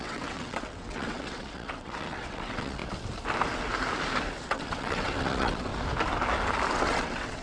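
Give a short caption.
Polygon Siskiu T7 mountain bike ridden fast along a dirt trail: tyres rolling over dirt and leaves, with knocks and rattles over bumps and wind rumbling on the camera's microphone.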